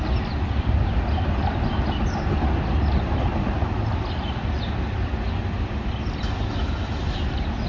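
Small birds chirping, many short high falling chirps scattered throughout, over a steady low rumble.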